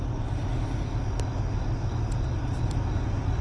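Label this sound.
train horn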